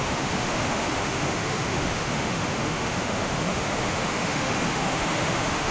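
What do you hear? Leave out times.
Rushing stream cascading over rocks, a steady full rush of water.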